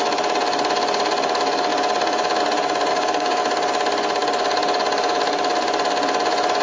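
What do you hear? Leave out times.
8mm film projector running: a steady mechanical whir with a constant hum-like tone that never changes.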